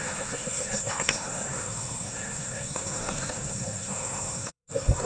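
Insects buzzing steadily at a high pitch, with a rapid pulsed call of about six beats a second that stops about one and a half seconds in. Near the end the sound drops out for a moment, then there is a brief low bump.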